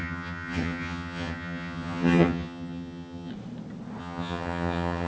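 Eerie film score dying away, then a few faint clicks and a single sharp thump about halfway through. Near the end a steady high hiss of outdoor night ambience comes in.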